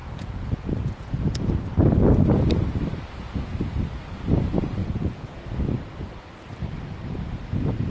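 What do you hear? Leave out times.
Wind buffeting the microphone in uneven gusts, a low rumbling rush that swells and fades several times.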